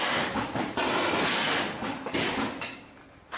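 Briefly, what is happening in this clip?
Paintball markers firing in rapid volleys, with paintballs striking the corrugated sheet-metal walls.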